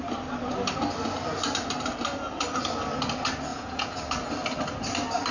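Irregular light clicks and taps, two or three a second, over a low steady background murmur and hiss.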